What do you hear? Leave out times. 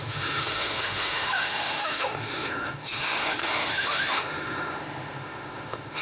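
Breath blown hard through an empty pen barrel onto watery paint drops.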